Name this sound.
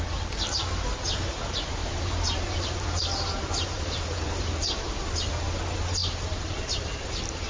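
bird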